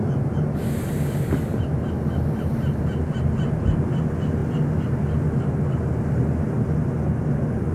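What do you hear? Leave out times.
Steady low outdoor background rumble, with two short hisses of breath.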